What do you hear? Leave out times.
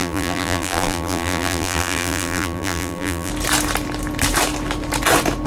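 Trading-card pack wrappers being torn open and crumpled, with the cards inside handled and shuffled: a run of irregular sharp crackles and rustles. A faint steady hum sits underneath.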